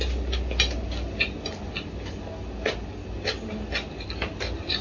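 Close-miked eating sounds: irregular small clicks and smacks of chewing and handling food, several a second, over a low steady hum.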